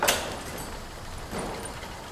ratingen, cromforder allee, cromford museum
water frame - mehrteilige webanlage, sukzessive ein und ausgeschaltet - im industrie museum cromford - im hintergrund der zentrale wasserantrieb
soundmap nrw
topographic field recordings and social ambiences